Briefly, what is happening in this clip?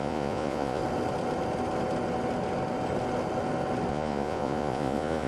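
Detroit Diesel Series 60 EGR diesel engine of an MCI D4500 coach running steadily at constant speed, a loud, even hum with no rise or fall in pitch.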